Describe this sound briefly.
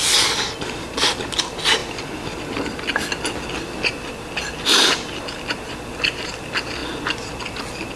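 Fried rice being eaten: chewing, with light clicks and scrapes of a spoon on the plate.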